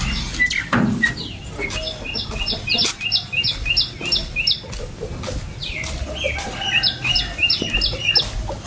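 A small bird calling a quick series of sharp, falling chirps, about three a second, in two bouts. Underneath are camera handling noise and a few knocks, loudest at the start.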